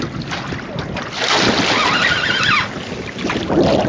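Wind buffeting the microphone over water slapping against a small boat's hull, with a faint wavering high whistle in the middle and again near the end.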